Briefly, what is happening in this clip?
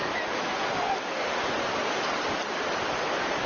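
Loud, steady rush of a fast-flowing mountain stream, close by.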